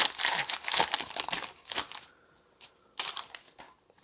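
Foil Pokémon TCG booster pack wrapper being torn open and crinkled in the hands for about two seconds, followed by a shorter rustle near the end.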